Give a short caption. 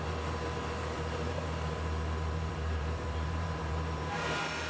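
A 37-inch wide spiral-head jointer planer with 60 horsepower of motors running with a steady low hum and steady tones.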